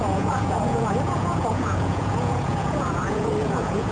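Indistinct voices talking, not clearly audible, over a steady low hum.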